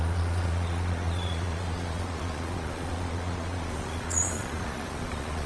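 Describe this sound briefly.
Steady low rumble of distant vehicle noise.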